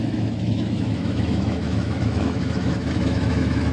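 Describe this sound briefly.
Engines of classic cars driving slowly past at close range: a pickup truck's engine running.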